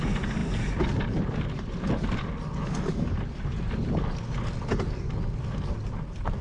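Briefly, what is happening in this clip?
Mountain bike descending a dirt trail: wind rushing over the camera microphone and the tyres rumbling over the ground, with frequent clicks and knocks from the bike over bumps.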